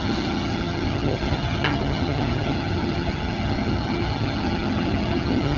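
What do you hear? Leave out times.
Kobelco SK200 hydraulic excavator's diesel engine running steadily as it digs and swings.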